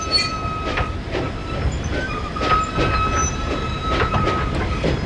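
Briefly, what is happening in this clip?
Empty coal wagons being shunted slowly over colliery sidings: wheel flanges squeal on and off in high steady tones over a low rumble, with repeated clanks and knocks from the wheels and couplings.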